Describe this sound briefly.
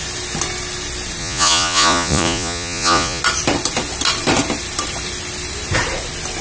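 Mutton curry masala sizzling in a hot kadai, a steady hiss.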